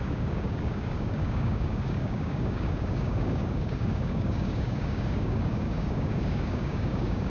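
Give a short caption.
Car driving along a road, a steady rumble of tyres and engine with wind rushing over the microphone.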